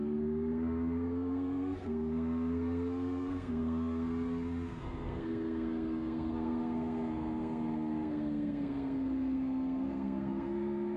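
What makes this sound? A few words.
motorcycle engine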